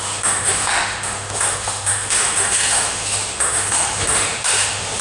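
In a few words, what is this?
table tennis ball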